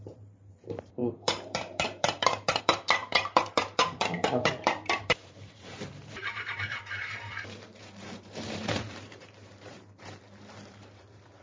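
Metal spoon beating eggs in a steel bowl: fast, regular clinks about six a second for about four seconds. Then softer scraping of a metal spoon inside a glass jar.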